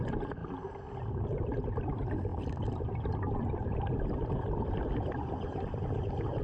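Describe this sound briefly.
Muffled underwater noise picked up by a diver's camera: a steady low rush of water with gurgling bubbles.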